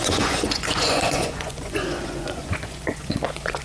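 Close-miked chewing of a mouthful of hot dog in a bun: soft wet mouth clicks and smacks, busiest in the first second or so and thinning out toward the end.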